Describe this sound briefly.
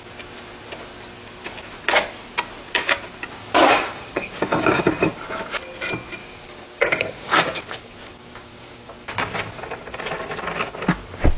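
Small metal engine parts and hand tools clicking, clinking and scraping at irregular intervals as an old Wells engine is put back together on a bench.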